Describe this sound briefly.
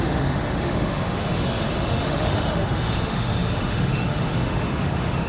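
Jet engines of a Boeing 787-8 airliner at taxi power, heard from far off: a steady whine over a low rumble.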